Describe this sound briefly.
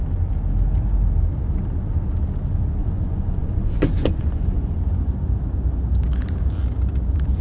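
Steady low rumble of road and engine noise inside a moving car's cabin.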